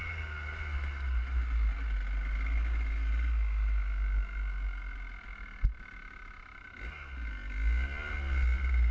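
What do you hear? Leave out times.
Kawasaki KDX200 single-cylinder two-stroke dirt bike engine under way, revving up and down again and again as it pulls through the gears, over a heavy low rumble.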